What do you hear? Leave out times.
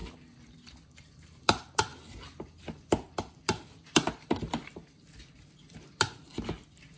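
Metal spoon stirring and folding chopped lobster meat, grated coconut and green onion in a bowl.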